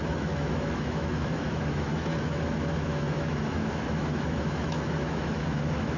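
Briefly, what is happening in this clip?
Steady whir of running fans with a low hum in it, and a few faint clicks from small screws and a precision screwdriver being handled.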